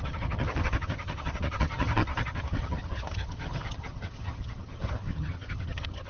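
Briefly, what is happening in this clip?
A dog panting fast and steadily close to the microphone, with quick, even breaths.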